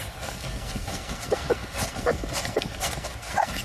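A man's short, sharp gasps and huffs, about five in two seconds, from the burning heat of a Carolina Reaper sausage in his mouth. A low rumble of wind on the microphone lies underneath.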